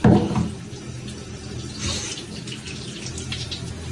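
Shower water running steadily into a bathtub, with one sharp knock about a quarter second in.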